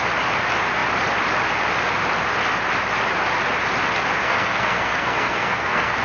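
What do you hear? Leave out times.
Theatre audience applauding steadily, a dense even clapping from a large crowd.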